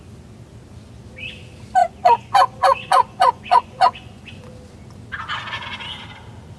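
Wild turkey calls: a run of eight loud yelps, about four a second, then a rattling gobble from a gobbler about a second later.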